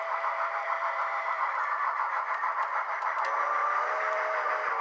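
Soundtraxx Tsunami2 sound decoder playing steam-locomotive sound through HO scale models' small speakers: fast, steady exhaust chuffing with a thin, bass-less tone. About three and a half seconds in, a steady tone of several notes comes in and holds.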